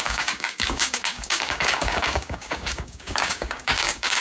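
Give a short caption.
A cat scrabbling and pouncing on tatami mats while chasing a wand toy: irregular scuffs, paw taps and scratchy rustles as its paws and the toy's string drag across the woven straw.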